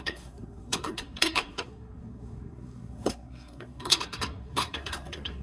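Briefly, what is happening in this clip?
Ratchet wrench clicking and clinking in short groups of sharp metal clicks as it turns an oxygen-sensor socket, screwing a new O2 sensor tight into the exhaust pipe.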